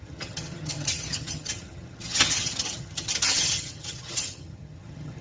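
Nuts and seeds being tipped from a plastic tray into a plastic blender cup, clattering in several short runs of small clicks and knocks. A faint steady hum sits underneath.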